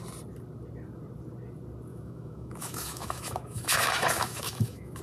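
Paper rustling as the pages of a picture book are handled: a few short crinkly rustles about three to five seconds in, with a small click near the end, over quiet room tone.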